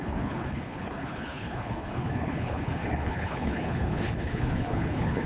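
A bus's diesel engine running with a steady low rumble that grows a little louder after about two seconds, and a faint whine joins about halfway through.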